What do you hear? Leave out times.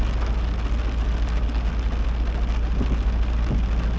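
Heavy rain falling on a moving car, over a steady low rumble from the car driving.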